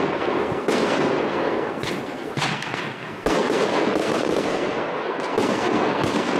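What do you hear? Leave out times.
Aerial fireworks shells bursting overhead.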